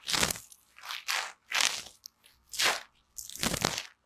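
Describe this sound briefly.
Metal tweezers scraping and rubbing inside the canal of a silicone ear microphone, close up.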